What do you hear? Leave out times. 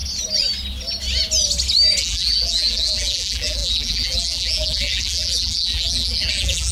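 Small songbirds chirping and twittering continuously in quick, high notes.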